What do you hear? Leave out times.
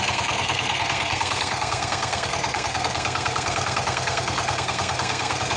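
Small DC motor of a homemade toy tractor running steadily with a fast, even buzz.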